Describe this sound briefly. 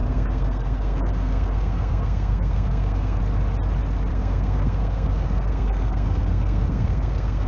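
Tour boat's engine running steadily while under way, a low even drone.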